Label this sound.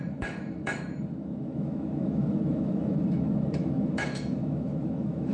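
hammer on anvil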